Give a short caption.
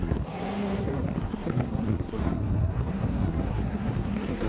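Quadcopter drone's motors and propellers buzzing steadily in flight, heard from the drone's own camera, with its pitch wavering up and down now and then as it manoeuvres. Wind on the microphone.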